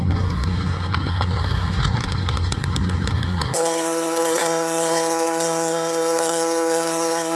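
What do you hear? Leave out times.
Arc welding steel on the pier tops: the arc crackles over a running engine's low hum.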